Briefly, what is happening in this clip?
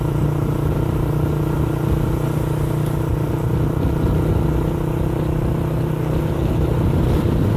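Motorcycle engine running steadily while riding.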